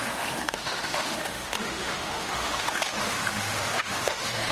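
Skateboard wheels rolling over rough asphalt: a steady gritty rolling noise with scattered sharp clicks and knocks.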